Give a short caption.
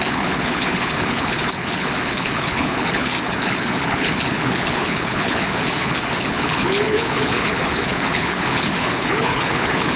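Rain shower pouring steadily onto a wet, puddled street, a dense even hiss of falling rain and splashing drops.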